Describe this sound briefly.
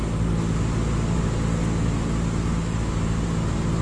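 Steady electric fan unit running: a low motor hum under an even, airy hiss, unchanging throughout.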